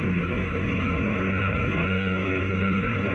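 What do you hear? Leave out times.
Triumph Tiger 900 Rally Pro's inline three-cylinder engine running under way, heard from the bike with wind rushing past.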